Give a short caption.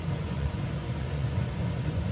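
Gas stove burners running on a high flame: a steady low rush with a hiss over it.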